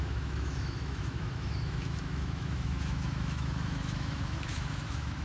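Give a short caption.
Outdoor forest ambience under a steady low rumble.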